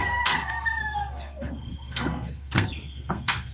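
A rooster crows once in the background, one long call that sags in pitch at its end. Sharp plastic clicks come from the portable butane stove's control knob being pushed on and handled, the loudest near the end.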